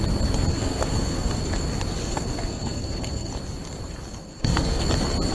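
Feral hogs shuffling and rooting on dry ground, with scattered sharp clicks and scuffs, heard through a trail camera's microphone over a constant low rumble and a steady high-pitched hum. The sound fades down and then comes back abruptly about four and a half seconds in.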